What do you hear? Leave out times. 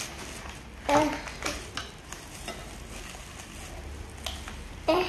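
Plastic cling film crinkling and rustling as a child's hands press and wrap a ball of biscuit dough in a bowl.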